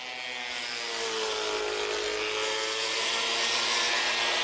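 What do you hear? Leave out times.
Thickness planer motor spinning up and cutting a board. Its whine sags in pitch as the board feeds through the cutterhead under load.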